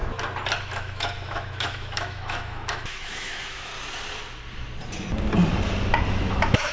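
Hand tools and an engine hoist at work: a quick run of sharp metallic clicks, then scraping, knocks and rasping on metal as the engine is worked loose on the hoist.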